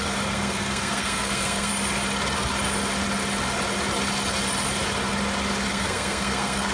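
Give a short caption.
Helicopter running with a steady, unbroken drone.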